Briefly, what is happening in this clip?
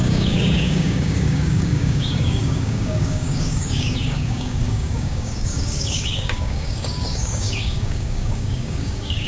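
Small birds chirping in short, scattered calls, over a steady low outdoor rumble.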